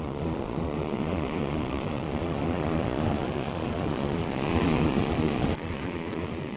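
Ocean surf breaking and washing up a sandy beach close by, with wind buffeting the microphone. The rush builds to its loudest about four to five seconds in, then drops off sharply.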